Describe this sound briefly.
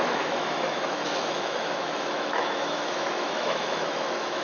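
Kubota mini excavator running as it digs a street trench.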